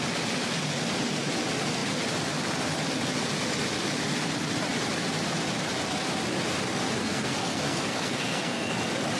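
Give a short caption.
Steady rushing and splashing of water from a plaza fountain.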